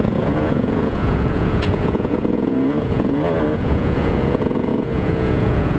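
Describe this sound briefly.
2001 Honda CR250's 250 cc single-cylinder two-stroke engine, fitted with a 10 oz flywheel weight, revving up and down again and again as the bike is ridden hard along a trail, heard from a helmet-mounted camera.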